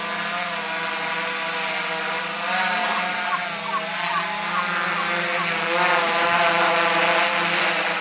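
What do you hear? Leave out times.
Tarot FY680 hexacopter's six electric motors and propellers whining steadily while it hovers, the pitch wavering as the motors adjust.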